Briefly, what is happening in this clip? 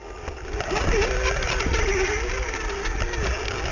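Dual brushed electric motors and geared drivetrain of an RC rock crawler whining and straining as it climbs over rocks, heard from a camera mounted on the chassis, with a heavy low rumble of the chassis jolting on the rocks. The sound cuts out sharply for a moment several times.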